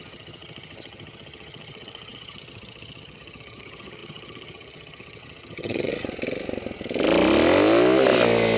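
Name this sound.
motorcycle engine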